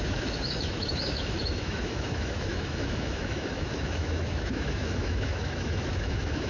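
Steady rush of a shallow woodland river flowing, with a low rumble underneath.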